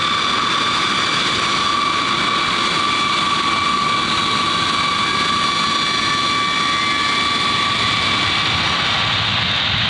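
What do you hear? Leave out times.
Jet engines of a B-52H Stratofortress, its eight TF33 turbofans running at high power: a steady loud roar with high whining tones.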